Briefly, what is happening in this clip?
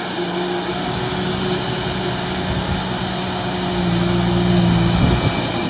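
Kubota M6040SU tractor's diesel engine running under load as it pulls a rotary tiller through wet paddy mud.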